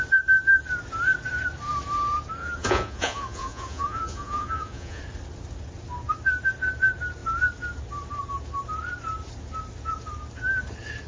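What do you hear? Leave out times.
A man whistling a wandering tune in two phrases.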